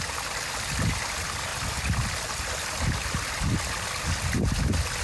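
Steady trickle of running water from a turtle pond's filter, with a few soft, low thumps.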